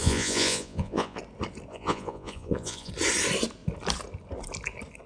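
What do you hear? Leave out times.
Close-miked eating of ganjjajang black-bean-sauce noodles: noodles slurped from chopsticks and chewed, with irregular wet chewing and biting noises and several louder bursts.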